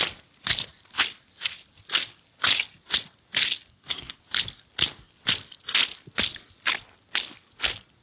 Sound effects > Human sounds and actions
Muddy Footsteps
While it was still raining, I went around walking in the mud and implementing a variety of different footstep sounds in the mud. I used the ZoomH5 Studio recording connected the Rode Video Mic Pro Plus. I did get some awkward stares from people passing by, because they were confused on what I was doing.
Grass, Foley, Footsteps, Walking, Rode, Field-Recording, Rain, WetFootseps, Muddy, Wet, RodeVideoMicProPlus, zoomH5Studio, Feet